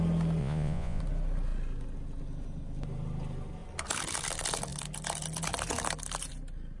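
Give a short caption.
A car tyre rolling slowly over snacks and their packaging on asphalt, crushing them with crunching, over a steady low engine hum.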